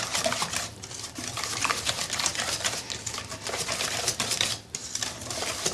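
Wire whisk beating runny cake batter in a stainless steel bowl: rapid clicking and tapping of the wires against the metal, with brief pauses about a second in and just before five seconds.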